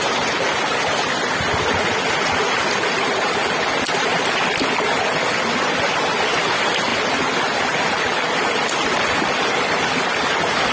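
Shallow stream running over rocks: a steady rush of water. Two sharp clicks about five seconds apart, and a few lighter ticks near the end.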